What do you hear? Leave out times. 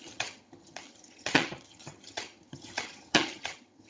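Bare hands kneading and squeezing raw minced beef stuffing in a glass bowl: irregular short squishing and crackling noises, some louder than others.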